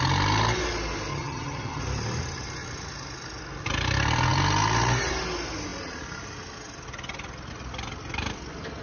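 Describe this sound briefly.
Tractor diesel engine revving hard in surges.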